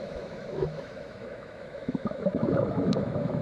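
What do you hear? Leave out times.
Scuba breathing through a regulator, heard underwater.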